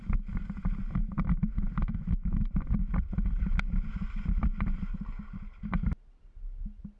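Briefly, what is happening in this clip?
Skis scraping and chattering over firm, crusty snow on a fast downhill run, with heavy wind buffeting on the camera's microphone.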